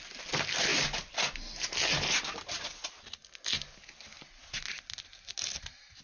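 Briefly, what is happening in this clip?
Velcro hook-and-loop fastener being ripped apart from a loop-fabric board, rip after rip: mostly short sharp tears.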